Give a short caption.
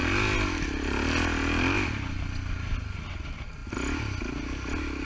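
Suzuki DR-Z400E's single-cylinder four-stroke engine revving up and easing off again and again as the dirt bike is ridden along a rough trail.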